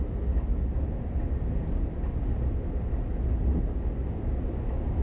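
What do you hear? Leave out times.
Alishan Forest Railway train running on the mountain line, a steady low rumble of the moving train that holds even throughout.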